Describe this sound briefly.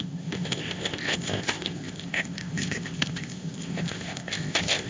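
A kitten crunching dry kibble from a stainless steel bowl: irregular crisp crunches and chewing clicks, over a steady low hum.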